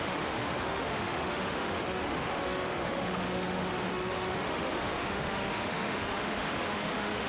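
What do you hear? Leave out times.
Loud, steady rush of wind and propeller noise heard from on board an E-flite Leader RC plane in flight.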